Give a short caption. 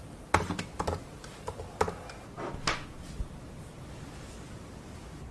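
Scattered clicks of a computer mouse and keyboard.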